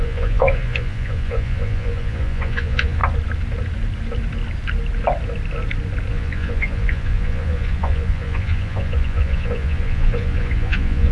Segbroeklaan, Den Haag - hydrophone rec at a little dock, next to the bridge
Mic/Recorder: Aquarian H2A / Fostex FR-2LE